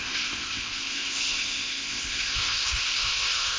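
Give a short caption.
Snowboard or ski edges hissing and scraping across packed snow on a fast downhill run, swelling and fading with each turn, over a low wind rumble on the microphone.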